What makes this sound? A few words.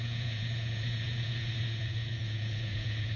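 motorcycle engine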